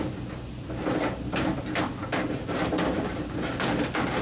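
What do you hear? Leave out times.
Hands working wire leads and plastic connectors inside the fan openings of an ATI Dimmable SunPower T5 light fixture's metal housing: scattered, irregular small clicks, taps and rustles as the connections are tugged and pushed back in.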